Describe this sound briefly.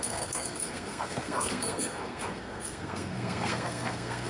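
Two Newfoundland dogs play-wrestling.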